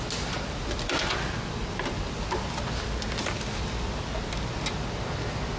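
A few sharp clicks and light knocks from a DVD player and its cable plugs being handled, the loudest about a second in.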